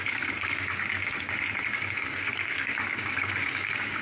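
Hot oil sizzling and crackling steadily as potato cheese balls deep-fry in a pan.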